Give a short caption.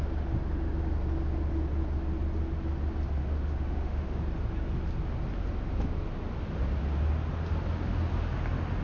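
Steady city street traffic rumble.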